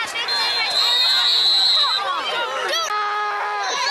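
Spectators' voices and shouts around a football field. A referee's whistle sounds one steady, high blast of about a second and a half, early on, blowing the play dead after a tackle. Near the end there is a held, steady note of under a second.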